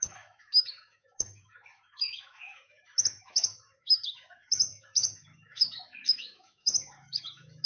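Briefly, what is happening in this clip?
Kolibri ninja sunbird singing.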